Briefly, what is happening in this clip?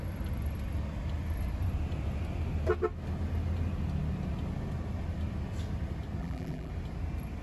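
Truck engine running steadily on the move.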